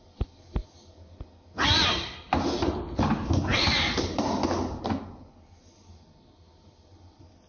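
Two domestic cats fighting: three short thumps, then about three seconds of loud, angry hissing and yowling in two bouts as they swat at each other, cutting off suddenly.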